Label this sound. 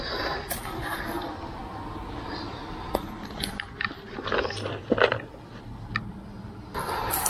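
water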